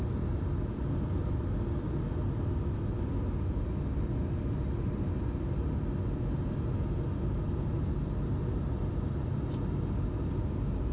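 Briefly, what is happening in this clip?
Steady cabin drone of a jet airliner in flight, heard from a window seat beside the wing: the underwing turbofan engine and rushing airflow making a deep, even noise shortly after takeoff.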